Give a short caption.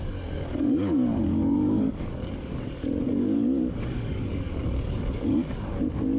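Dirt bike engine revving up and down over and over as the throttle is worked on tight woods trail.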